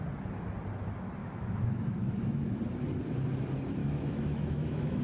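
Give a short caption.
Road traffic echoing inside a concrete road tunnel.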